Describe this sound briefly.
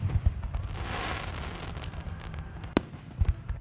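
Aerial fireworks shells bursting: about seven sharp booms spaced irregularly, a couple of them in quick pairs, over a steady low rumble. Two short spells of hiss fall between the booms.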